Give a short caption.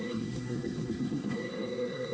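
3D printer with a pen mounted on its print head, drawing straight lines.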